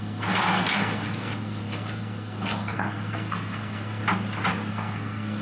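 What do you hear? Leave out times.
Hitachi tracked excavator's diesel engine running steadily while its bucket smashes through the wooden walls of a house, with repeated bursts of cracking and splintering timber.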